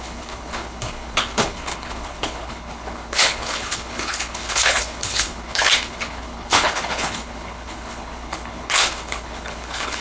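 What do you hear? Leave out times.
A cardboard trading-card hobby box is opened by hand and its wrapped card packs are handled and set down in stacks on a table: irregular crinkles, taps and rustles.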